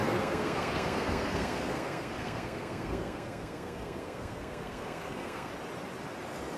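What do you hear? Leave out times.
Ocean surf: waves washing in as a steady rushing noise that swells and fades in three long, slow surges.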